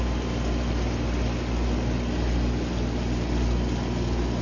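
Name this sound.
machinery hum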